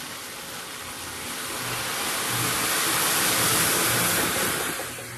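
Hiss of milk coming to the boil in a steel pot on a gas burner, foaming up toward the rim. It swells from about one and a half seconds in and fades near the end.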